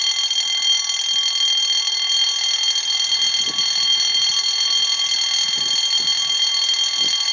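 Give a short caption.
Fire alarm bell ringing continuously and loudly with a steady, unbroken metallic tone, signalling a fire alarm activation. The bell is the one the uploader takes for a Potter PBA-1206.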